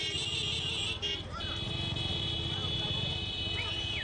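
Motorcycle engines running close behind a bullock cart race, with a held high-pitched horn tone that breaks off briefly about a second in and a short rising-and-falling whistle near the end.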